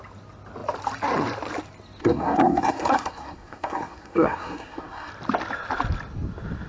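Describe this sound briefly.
A plastic bucket on a rope being dipped into harbour water and filled: soft splashing and gurgling.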